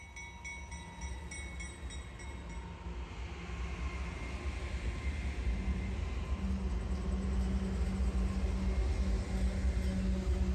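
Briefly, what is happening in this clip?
BNSF diesel freight locomotive horn sounding for a grade crossing.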